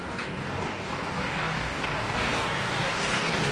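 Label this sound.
road traffic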